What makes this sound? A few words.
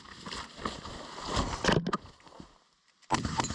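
pistol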